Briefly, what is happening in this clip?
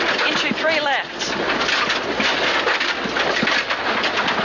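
Rally car heard from inside the cabin at speed on a gravel road: the engine revs rise and fall again and again through gear changes, with stones and gravel clattering against the underbody.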